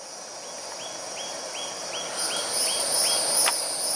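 Outdoor insects calling steadily, their high drone growing louder and pulsing in the second half. Over it a bird gives a quick run of about eight short high notes, and a single click comes near the end.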